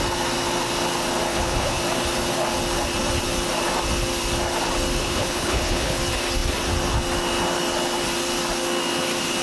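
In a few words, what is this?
pressure washer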